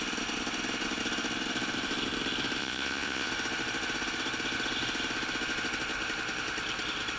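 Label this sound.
motorcycle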